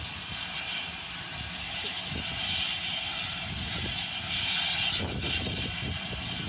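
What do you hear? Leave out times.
A steam tank engine standing at a platform with a steady low rumble and a few short knocks.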